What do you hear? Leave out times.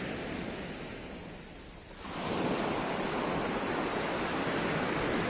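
Sea waves breaking and washing up a pebble shore, in two swells.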